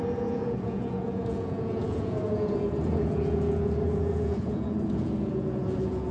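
A 2005 New Flyer D40LF transit bus's Cummins ISL diesel engine and ZF transmission running while the bus is underway, heard from inside the bus: a steady low rumble with a whine that slowly drops in pitch.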